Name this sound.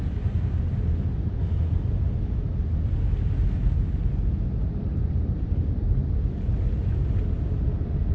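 wind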